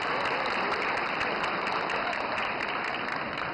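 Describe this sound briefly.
Audience applauding.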